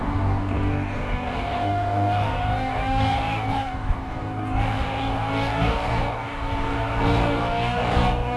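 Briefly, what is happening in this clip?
BMW E92 M3's V8 with an Akrapovic exhaust, heard from inside the cabin on track.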